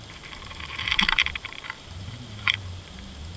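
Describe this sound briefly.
Underwater recording at depth.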